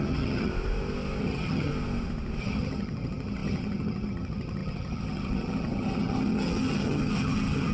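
Off-road vehicle engine running steadily on the trail, then revving up and back down twice near the end.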